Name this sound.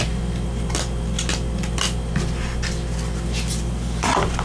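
card pack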